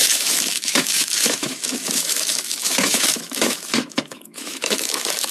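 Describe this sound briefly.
Clear plastic shrink-wrap being torn and peeled off a VHS tape case, crinkling and crackling throughout, with a few sharp clicks.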